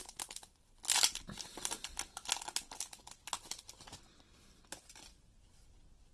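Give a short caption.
Foil wrapper of a 2020 Prizm football trading-card pack being torn open and crinkled by hand.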